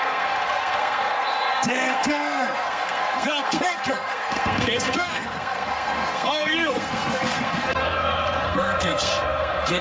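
Large stadium crowd cheering as a long field goal goes through, with single shouts rising and falling above the steady din, loudest about one and a half to four and a half seconds in.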